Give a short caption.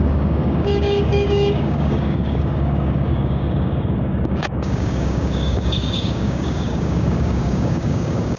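Steady road and engine rumble heard from inside a moving vehicle.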